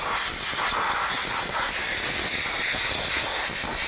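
Compressed-air blow gun blowing a steady hiss of air over a truck's rear axle hub, drying off the brake parts cleaner.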